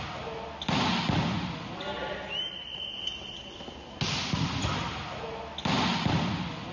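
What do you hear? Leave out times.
Volleyball drill in an echoing gym.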